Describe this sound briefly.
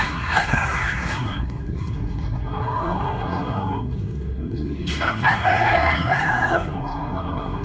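Roosters crowing.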